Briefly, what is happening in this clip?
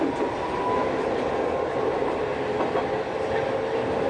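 Hankai Tramway streetcar running along street track, heard from on board: a steady rumble of steel wheels on rail.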